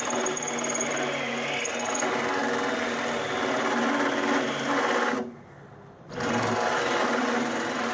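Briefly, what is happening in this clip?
Cordless drill driving a hole saw through a stainless steel sink deck, the motor running under load with a high whine from the cutter biting the steel that wavers in pitch. The drill stops briefly several times.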